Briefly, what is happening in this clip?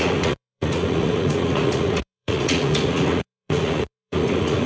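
Steady low mechanical roar of working bakery equipment, with a few light knocks of dough work at the oven.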